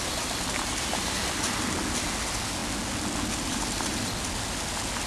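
Water with nettle leaves boiling in a metal mess tin over a small camp stove: a steady hiss with scattered faint pops.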